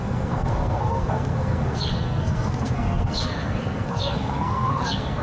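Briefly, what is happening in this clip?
Hens clucking softly while they feed.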